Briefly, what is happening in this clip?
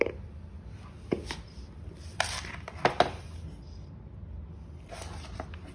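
Irregular taps, clicks and brief scrapes as hands handle an electric scooter's hub-motor wheel and seat its side cover back in place. There are about a dozen separate knocks, some a little longer and scraping.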